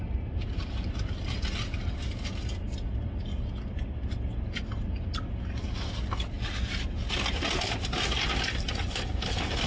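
Paper food wrapper crinkling and rustling as it is handled, a few soft rustles at first, then loud, dense crackling from about six and a half seconds in, over a steady low rumble inside the truck cab.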